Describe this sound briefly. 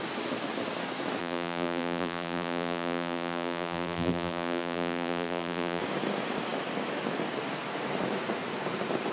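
Heavy rain falling steadily, an even hiss of downpour, with a couple of faint low thuds.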